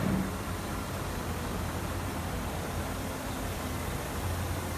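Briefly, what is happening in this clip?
Scania R440's inline six-cylinder diesel engine idling steadily.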